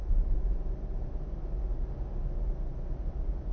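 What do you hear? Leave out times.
Road and tyre noise of a car at about 70 km/h, heard inside the cabin through a dashcam.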